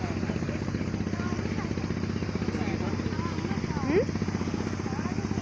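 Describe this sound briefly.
An engine running steadily at one low, unchanging pitch, with voices faintly in the background.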